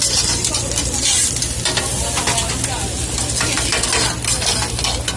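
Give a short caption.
Shredded potato sizzling on an oiled flat-top griddle, with many sharp clicks and scrapes of metal tongs against the pots and griddle. A steady low hum runs underneath.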